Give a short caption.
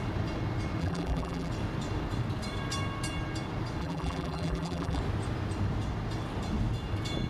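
Double-stack intermodal train cars rolling past close by: a steady rumble of wheels on rail.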